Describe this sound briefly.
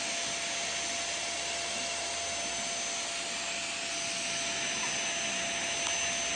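Jetzt V10 PRO UV handheld dust-mite vacuum cleaner running with a steady motor whine.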